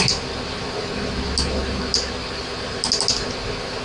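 Scattered clicks from a computer's mouse and keys. There are single clicks near the start and at about a second and a half and two seconds in, then a quick run of four or five at about three seconds in.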